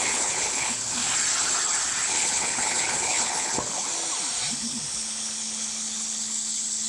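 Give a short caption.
CNC plasma cutter cutting steel plate: the arc gives a loud, steady hiss, and the gantry motors whine up and down in pitch as the torch moves.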